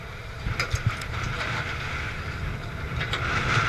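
Boat running in heavy wind, heard through a helmet-mounted camera's microphone: a steady low rumble with wind noise, and a few sharp knocks about a second in and another near the end.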